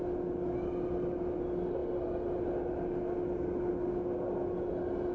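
Japanese 413-series resistor-control electric train car (KuMoHa 413-3): a steady hum at one unchanging pitch over a rough rumble.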